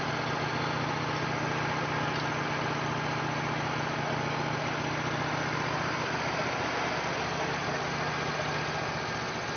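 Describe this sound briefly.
Wood-Mizer LT15 portable band sawmill's gasoline engine running steadily.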